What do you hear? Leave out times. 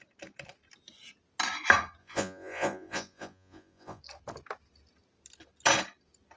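Small clicks, taps and rattles of a plastic toy train engine's parts and a small screwdriver being handled during disassembly.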